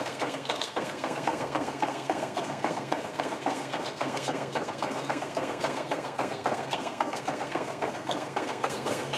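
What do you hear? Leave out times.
Horizontal frame saw running, its blade frame sliding back and forth through a log in a steady, rapid mechanical clatter.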